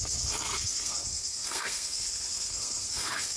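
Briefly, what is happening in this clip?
Steady high chirring of a summer insect chorus.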